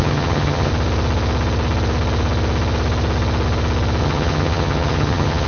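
Hardcore techno: a loud, very fast, unbroken roll of deep drum hits under a steady held tone, cutting in and out abruptly.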